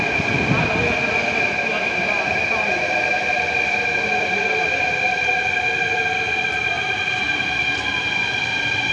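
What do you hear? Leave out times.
A Delhi Metro train pulling into the platform and braking to a stop. Its electric drive makes a high whine of several steady tones, while lower tones glide slowly down as it slows, over a rumble of wheels on rail.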